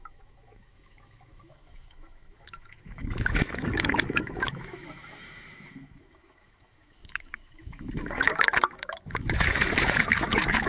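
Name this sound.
scuba bubbles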